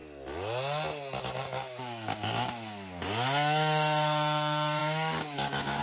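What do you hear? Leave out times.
Stihl two-stroke chainsaw cutting through a tree trunk.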